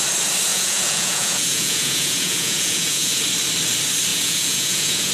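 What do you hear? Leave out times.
Twin-turbine Airbus H145 (EC145 T2) helicopter running on the ground with its main rotor turning: a steady, high turbine whine over the noise of the rotor and fenestron.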